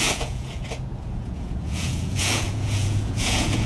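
Dry fallen leaves crunching and rustling underfoot in about four short bursts as a person steps and kicks through a deep pile of leaf litter, over a steady low hum.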